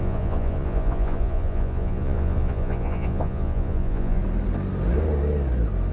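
Suzuki Hayabusa's inline-four engine running at low revs, with a brief rise and fall in revs about four and a half seconds in.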